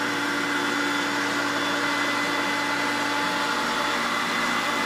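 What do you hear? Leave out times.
Hoover Sovereign (Turbopower) upright vacuum cleaner running while it is pushed over carpet: a steady motor hum with a high whine on top.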